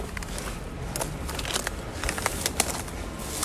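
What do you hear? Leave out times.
Footsteps pushing through dry weeds and brush.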